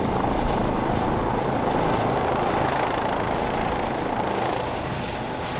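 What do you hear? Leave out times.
Airbus H135 P3 helicopter climbing away overhead just after take-off: a loud, steady sound of rotor blades and twin Pratt & Whitney PW206B3 turboshaft engines, with a steady turbine whine.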